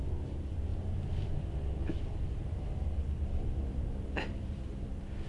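A steady low machine hum with a few faint, short clicks, about one and a half, two and four and a half seconds in.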